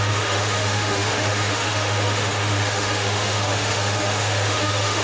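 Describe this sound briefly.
Aerospatiale AS332L1 Super Puma helicopter running on the ground with its rotor turning: a steady low drone from the rotors under the high, even whine of its twin Turbomeca Makila turboshaft engines.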